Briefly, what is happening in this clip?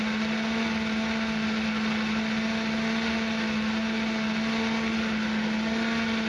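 A few knocks.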